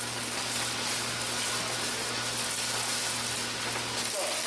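Minced tteokgalbi meat mixture being kneaded by gloved hands in a stainless steel tray: a continuous wet, crackling squish over a steady low hum, with one louder sharp slap near the end.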